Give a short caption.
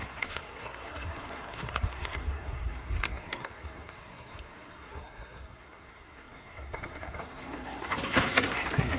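Mountain bike riding along a dirt singletrack trail: tyres crunching over dirt and the bike rattling and knocking over bumps, with a rumbling that rises and falls.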